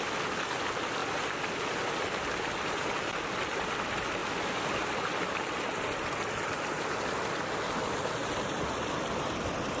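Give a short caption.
Floodwater rushing and splashing as it pours over a submerged dirt road and down its bank.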